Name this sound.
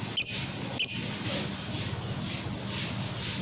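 lovebird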